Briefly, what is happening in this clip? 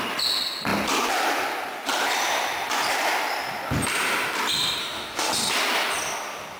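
Squash rally.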